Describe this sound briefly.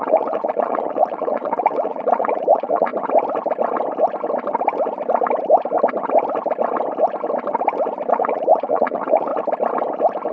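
Steady bubbling, fizzing water noise of aquarium aeration.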